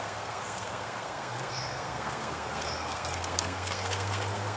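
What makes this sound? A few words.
woodland ambience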